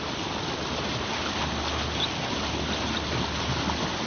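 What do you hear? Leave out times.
Steady rush and splash of water from a moving boat's bow wave cutting through the sea, with a low steady drone underneath.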